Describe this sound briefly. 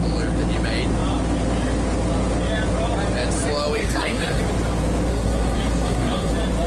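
A fishing boat's engines running steadily underway: a constant low drone with a steady hum, unchanging throughout.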